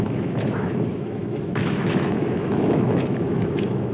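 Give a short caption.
Steady drone of B-17 bomber engines in flight.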